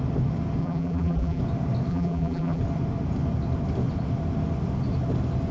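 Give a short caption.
Inside a 2009 NABI 416.15 transit bus, its Cummins ISL9 diesel runs steadily with a deep drone and a constant whine above it, while light clicks and rattles come and go.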